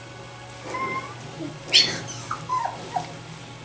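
Rhodesian Ridgeback puppies yipping and whining while they play-fight: a short whine about a second in, one sharp, high yelp about two seconds in, then a few short falling squeaks.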